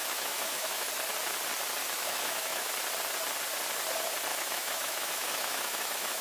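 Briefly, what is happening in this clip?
Underwater swimming-pool ambience picked up by a submerged camera.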